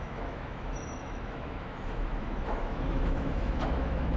Pulaski Bridge, NY, Verenigde Staten - Bridge stairs
Zoom H4n Pro
November 2019